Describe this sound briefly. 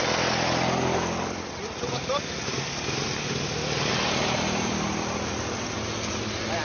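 Small quad bike engines running and revving on a dirt track, rising and falling in pitch.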